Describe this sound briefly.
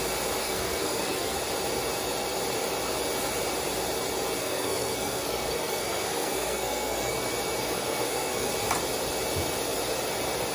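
Steady rushing of water from a hand-held hose sprayer rinsing a wet dog, over an even mechanical hum.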